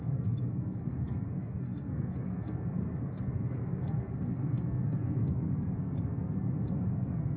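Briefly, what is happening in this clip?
Steady road and engine rumble heard inside a moving Toyota Corolla's cabin.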